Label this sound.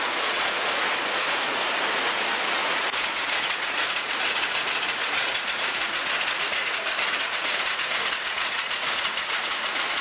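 embroidery machine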